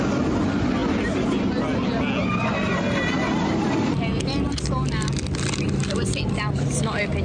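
Wing roller coaster train running along its steel track overhead, a loud steady rumble with people's voices mixed in. The sound changes abruptly a little past halfway.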